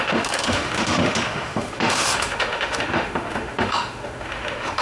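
Steel wrench working the track-tension adjuster nut on a snowblower's track drive: a string of metallic clicks and clinks as the wrench is turned and repositioned, with one louder clank about two seconds in.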